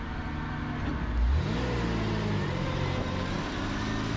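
Mercedes Unimog's diesel engine pulling hard on a gravel track: about a second and a half in the revs climb sharply, then hold steady, with tyre noise over gravel.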